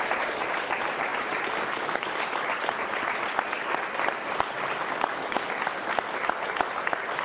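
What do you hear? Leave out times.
Audience applauding: many people clapping steadily.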